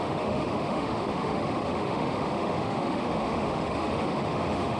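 Grade III alpine river rapids rushing over boulders: a steady, unbroken water noise.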